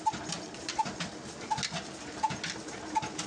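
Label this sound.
diesel engine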